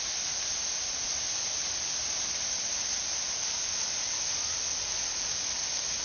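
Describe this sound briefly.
Ring of fountain jets spraying into a large stone pool.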